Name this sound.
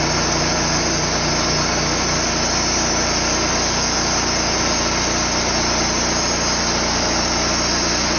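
sawmill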